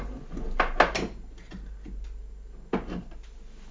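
Handling knocks as a small portable radio in its quick-release antenna bracket is tilted up on a shelf: a knock at the start, two more about a second in and another about three seconds in, with faint rustling between.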